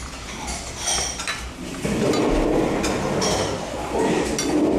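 Dishes and cutlery clinking, with two louder swells of noise, each about a second and a half long, starting about one and a half seconds in and again near the end.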